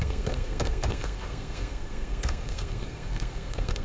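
Computer keyboard typing: a quick run of irregular keystrokes in the first second or so, then a few scattered key presses later.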